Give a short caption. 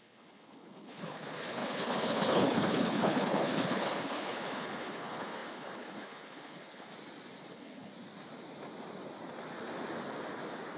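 Small ocean waves breaking and washing up a sandy beach, the surf swelling and fading in long surges.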